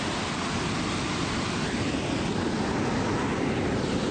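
Victoria Falls' water crashing into the gorge: a steady, even rushing roar.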